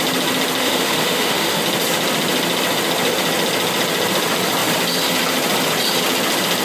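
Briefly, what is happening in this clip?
Konica Minolta bizhub PRO C65hc production copier running a duplex print job: a steady mechanical whir of its motors, fans and paper-feed rollers.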